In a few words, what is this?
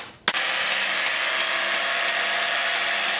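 jigsaw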